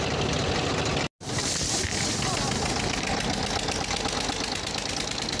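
Vehicle engine running with a fast, even pulse, heard from the open back of the vehicle. The sound drops out for an instant a little over a second in, then the engine resumes.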